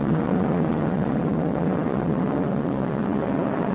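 Jet aircraft engines running in flight, a steady noise weighted toward the low end.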